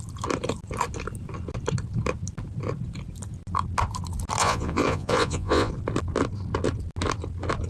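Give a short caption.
Close-up crunching and chewing of a chunk of chalk coated in grey paste: irregular sharp crunches between quieter chewing.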